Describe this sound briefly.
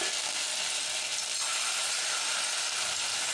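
Pumpkin-and-potato kofta batter sizzling as it deep-fries in hot oil in a wok.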